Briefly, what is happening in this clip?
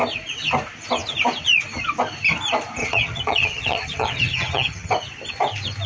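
Country chickens clucking, over a constant stream of quick, high chick peeps.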